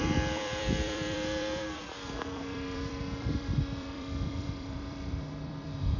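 Radio-controlled model airplane's motor and propeller droning in flight, a steady tone that drops in pitch and gets quieter about two seconds in as the plane passes and flies off.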